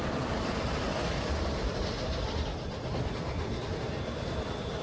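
Narrow-gauge steam train with open passenger cars, pulled by a Lima-built Shay locomotive, rolling steadily along the track, heard from aboard: an even rumble of wheels on rails.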